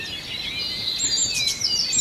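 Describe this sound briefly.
Songbirds singing in a busy chorus of chirps and trills.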